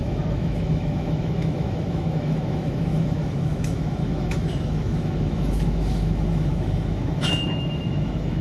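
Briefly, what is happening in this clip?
Inside an MTR K-Train car under way: the steady rumble of wheels on rail and running gear.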